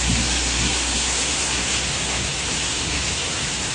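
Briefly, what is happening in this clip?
Heavy rain falling steadily, a dense even hiss, over a faint low hum from a diesel train approaching in the distance.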